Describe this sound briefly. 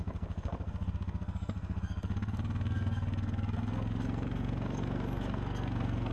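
ATV engine running under load as it tows three logs on a chain.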